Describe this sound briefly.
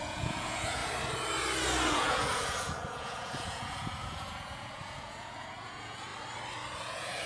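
Turbine-powered RAW 700 RC helicopter flying aerobatics: its turbine whine and rotor noise sweep up and down in pitch as it moves about.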